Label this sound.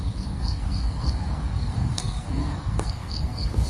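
cricket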